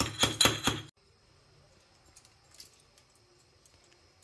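Steel pestle pounding black peppercorns in a small steel mortar: quick metallic strikes, about five a second, with a ringing tone. They cut off abruptly about a second in, leaving faint room tone.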